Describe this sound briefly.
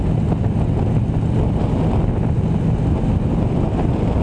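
Motorcycle engine running steadily at cruising speed, a constant low hum, with wind and road noise rushing past the bike-mounted camera.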